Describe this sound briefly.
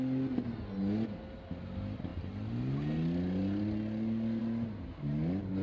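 Engines of several demolition-derby pickup trucks revving hard, their pitch climbing and falling again and again as the trucks accelerate, back off and push into each other.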